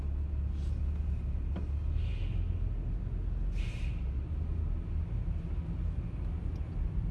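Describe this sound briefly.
Low, steady rumble of a car's engine and road noise heard from inside the cabin while driving in city traffic.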